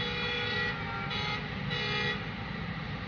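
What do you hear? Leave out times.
Diesel locomotive rumbling as it approaches.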